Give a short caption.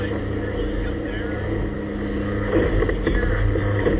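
Inflatable motorboat's engine running steadily underway, with water rushing and splashing against the hull.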